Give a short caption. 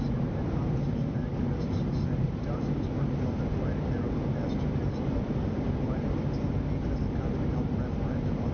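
Steady engine and tyre rumble heard inside a moving car, with a faint voice underneath.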